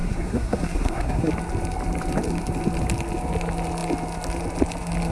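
Underwater sound through a camera housing: a low, steady motor hum carried through the water, dropping out briefly a few times, over a rumbling background with scattered clicks and crackles.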